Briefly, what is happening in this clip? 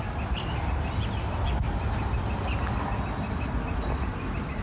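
Birds chirping and calling intermittently at dusk.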